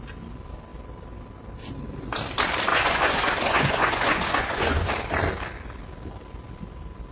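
Audience applauding a potted black in a snooker match, starting about two seconds in and dying away about three seconds later.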